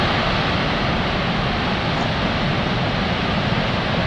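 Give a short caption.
Steady rushing of water pouring out through a dam's spillway gates, with wind buffeting the microphone.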